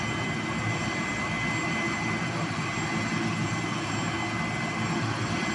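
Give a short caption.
Helicopter's turbine engine running on the ground: a steady sound with a constant high-pitched whine over it.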